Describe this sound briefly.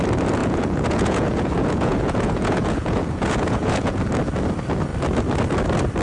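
Eurocopter EC135 helicopter landing close by: steady rotor and turbine noise, with the rotor downwash buffeting the microphone as heavy wind noise.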